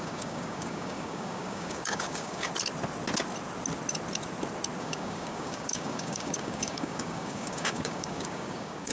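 Light metallic clicks and clinks from an aluminum gas cap and pliers being handled on a metal workbench: scattered, irregular taps starting about one and a half seconds in, over quiet room tone.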